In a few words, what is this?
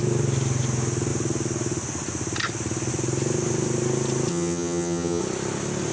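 engine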